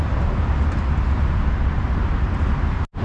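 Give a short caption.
Steady road traffic noise from the highway bridges overhead, a continuous low rumble with hiss.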